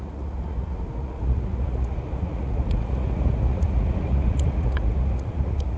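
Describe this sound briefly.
Wind noise on the camera microphone from the airflow of a paraglider in flight: a steady, gusty low rushing that rises and falls with no break.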